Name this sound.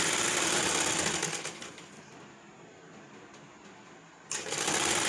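sewing machine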